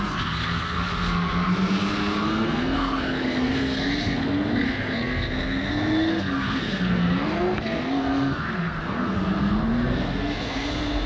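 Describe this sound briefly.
Drift cars sliding in tandem, their engines revving hard with the pitch swooping up and down as throttle is worked through the slides, over a steady screech of spinning tyres.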